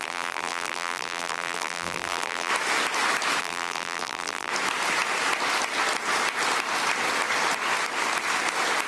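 Audience applauding steadily, a dense patter of many people's hand claps.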